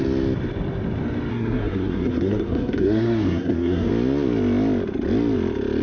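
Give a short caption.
KTM 300 XC dirt bike's single-cylinder two-stroke engine being ridden off-road, its pitch rising and falling constantly with the throttle. Short knocks and rattles from the bike run through it.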